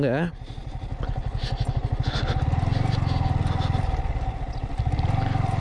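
Yamaha R15 V3's single-cylinder engine running as the motorcycle rides slowly along a rough grassy track, growing louder about two and a half seconds in.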